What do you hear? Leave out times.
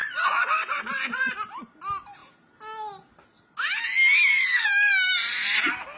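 An 11-month-old baby laughing.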